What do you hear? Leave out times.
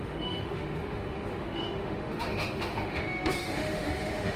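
Cabin noise of a city bus in motion: steady engine and road noise.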